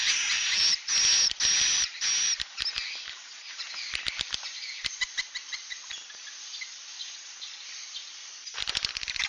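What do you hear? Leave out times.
Swiftlet calls of the kind played as a roosting lure ('suara inap'): dense, rapid clicking chatter with short warbling whistled trills. It comes in loud stretches that break off and resume.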